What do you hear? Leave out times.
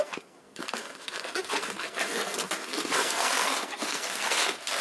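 Latex modelling balloons squeaking and rubbing against each other as they are twisted and pressed together by hand.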